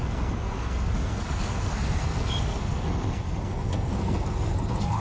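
Engine and road noise heard from the back of a moving auto-rickshaw, a loud steady rumble. About three seconds in a siren starts, quickly rising and falling, and grows louder near the end.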